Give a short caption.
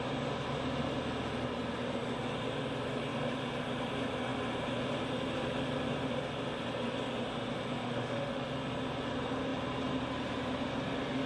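Stainless-steel tri-blender powder-liquid mixer running, with liquid circulating through its hopper: a loud, steady, even machine noise that does not change.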